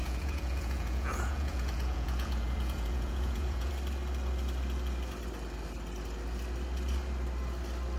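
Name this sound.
crane engine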